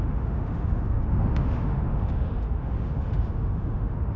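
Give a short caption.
Steady low outdoor rumble with no clear tone, marked by a few faint short clicks.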